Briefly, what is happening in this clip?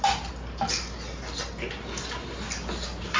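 Eating sounds at a table.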